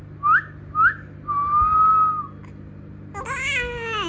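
A person whistling: two short rising whistles, then one long held note. Near the end, a baby's high vocal squeal, falling in pitch.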